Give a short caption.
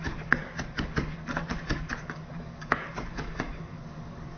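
Chef's knife chopping fresh parsley on a cutting board.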